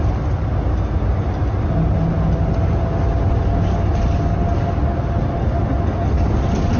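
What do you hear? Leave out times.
Scania L94UB city bus heard from inside the cabin while under way: a steady low rumble of the rear engine and road noise, with a continuous whine that drifts slightly up and down in pitch.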